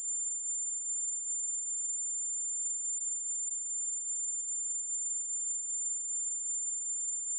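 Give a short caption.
Pure 7213 Hz sine-wave test tone, a single high-pitched steady tone held at constant level.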